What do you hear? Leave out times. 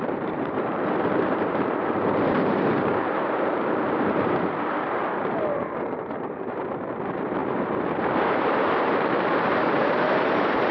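Wind noise on the onboard camera of a Skua FPV flying wing in flight: a steady, dense rush of air with a faint steady tone underneath.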